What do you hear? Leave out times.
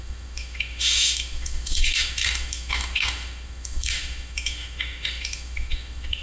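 Computer mouse clicking, with many short scratchy clicks at irregular intervals over a steady low electrical hum.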